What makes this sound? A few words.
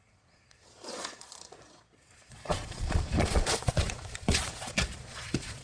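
footsteps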